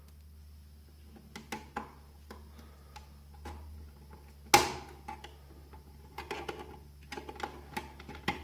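Metal pry tool clicking and scraping in the seam of the plastic case of a WD My Book World Edition NAS enclosure, with a string of small plastic ticks. About four and a half seconds in comes one loud sharp snap as a plastic latch of the front mask lets go and the case separates.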